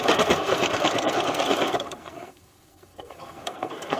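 Domestic sewing machine running, stitching through several layers of pieced fabric strips, and sounding quite loud. It slows and stops about two seconds in, then starts sewing again near the end.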